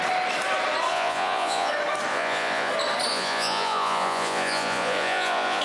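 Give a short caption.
Basketball dribbling and bouncing on a hardwood court during a game, with a crowd's voices and shouts echoing through a large gym.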